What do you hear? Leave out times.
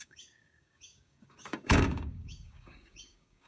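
The rear door of a 1989 Mitsubishi Pajero short-wheelbase.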